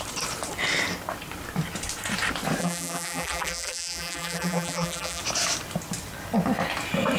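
A pug licking up yogurt: irregular wet licking and lip-smacking clicks with short noisy breaths through its flat nose, and one sharper click about three seconds in.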